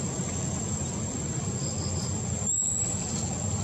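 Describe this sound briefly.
Outdoor background noise.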